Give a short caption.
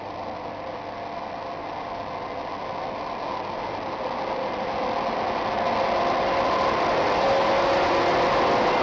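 ChS4t electric locomotive hauling a passenger train as it pulls out of the station, a steady whine over rolling noise that grows steadily louder as it draws nearer.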